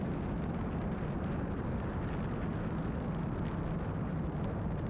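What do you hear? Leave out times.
BMW K1200R's inline-four engine running at a steady cruising speed, its low drone held nearly constant, under loud wind rush on the microphone.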